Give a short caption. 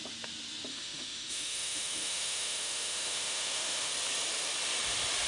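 Compressed air hissing from an air blow gun pressurising a welded pipe for a soapy-water leak test. A fainter hiss with a few light clicks comes first.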